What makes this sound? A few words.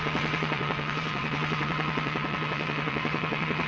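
helicopter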